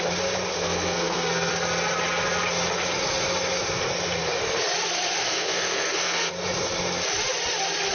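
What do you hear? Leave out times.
Fiberpac 370B brash baler at work: the carrying forestry machine's diesel engine and hydraulics running steadily under load while the baler compresses brash into a bundle. Short knocks and squeals of wood and machinery come through the running noise.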